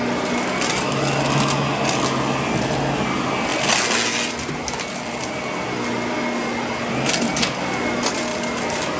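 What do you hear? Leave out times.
Shark upright vacuum running with its brushroll spinning, pushed back and forth over carpet: a steady high motor whine over a constant rushing noise, with scattered clicks and rattles as small debris is sucked up.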